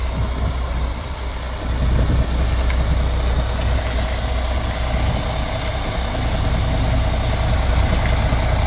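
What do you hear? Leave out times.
MAN TGX 26.510 tractor unit's 12.4-litre straight-six diesel running as the lorry manoeuvres.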